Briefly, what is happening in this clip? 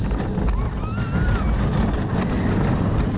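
Wind buffeting the microphone and the rumble of the Cheetah Hunt steel roller coaster train running fast along its track, with riders' voices shouting out now and then.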